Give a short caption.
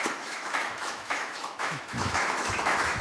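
A small audience applauding, many hands clapping together steadily.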